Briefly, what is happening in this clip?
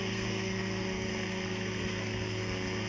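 Ultralight trike's engine and propeller running steadily in flight, the engine note wavering slightly in pitch a couple of times, with a steady rush of wind noise over it.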